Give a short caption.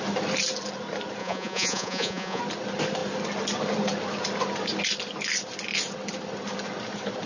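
Close-miked eating of doi fuchka (dahi puri): the hollow puri shells crunch and the yogurt-soaked filling is chewed wetly, in bursts of sharp crunches and mouth noises. A steady low hum runs underneath.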